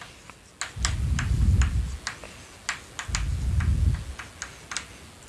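Chalk tapping and scratching on a blackboard as a few words are written: a string of irregular sharp ticks, with two short dull low rumbles about a second in and again past the middle.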